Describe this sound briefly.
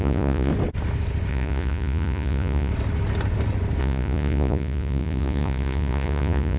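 Dual-sport motorcycle engine running steadily as the bike rides over a rocky dirt trail, with heavy wind rumble on the helmet-mounted microphone and scattered knocks and rattles from the wheels crossing stones.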